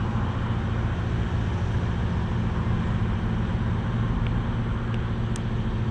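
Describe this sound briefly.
Compressor running with a steady, low, pitched hum, with a few light clicks over it.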